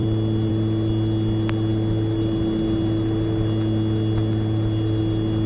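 The twin piston engines and propellers of a Piper Aerostar 602P (Superstar 700 conversion) droning steadily in flight, heard inside the cabin. A faint high steady whine runs alongside.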